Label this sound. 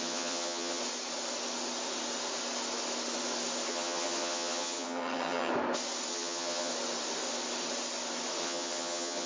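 spray gun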